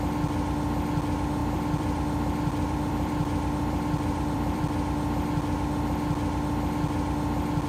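A steady mechanical drone with a constant hum, engine-like, holding at one level throughout.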